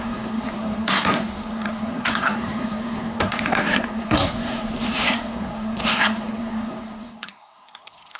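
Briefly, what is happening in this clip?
Plastic opening pick prying the back cover off a Huawei Y5P smartphone: scattered sharp clicks and snaps as the cover's clips come loose around the edge, over a faint steady hum.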